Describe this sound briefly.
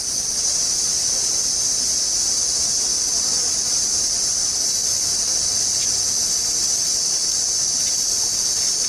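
Steady, high-pitched insect chorus.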